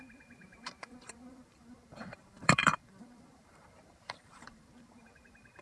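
A flying insect buzzing close by, a low wavering drone that fades in and out. Camera gear clicks as it is handled, with one loud clatter about three seconds in.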